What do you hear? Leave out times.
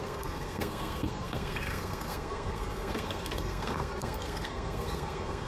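Clear slime with sequins and beads being stirred with a plastic spoon in a glass container: faint, soft squishing.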